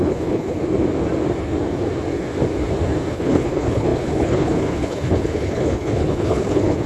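Steady roar of breaking sea surf mixed with wind rumbling on the microphone.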